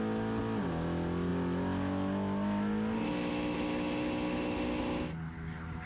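1969 'Big Red' Camaro's big-block V8 at full throttle on a standing-mile run. Its pitch climbs, drops once at an upshift about half a second in, then climbs again. The sound changes abruptly twice, about two and a half and four and a half seconds in, ending more distant.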